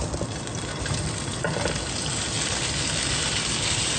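Chunks of turkey smoked sausage dropped into a hot nonstick frying pan to brown, sizzling louder as more go in. There are a few sharp knocks as pieces land in the pan.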